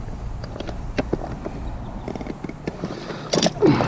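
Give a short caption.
Water splashing and sloshing as gloved hands work a trapped beaver and its steel trap in shallow water, with scattered knocks from the handling.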